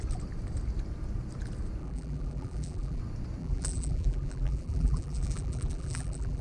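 Light metallic clicks and jingles of a crankbait's treble hooks and split rings as fishing pliers work the lure out of a bass's mouth. A steady low rumble runs underneath and is the loudest part.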